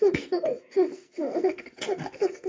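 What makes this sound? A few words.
baby laughter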